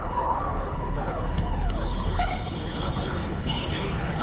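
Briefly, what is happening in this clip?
Busy bus-stand street ambience: crowd chatter and the low running of vehicle engines, broken by about four short vehicle-horn toots spread through the stretch.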